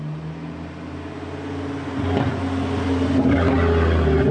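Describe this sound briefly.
Turbocharged five-cylinder engines of Mk2 Ford Focus hot hatches pulling away. First a Focus RS drives off.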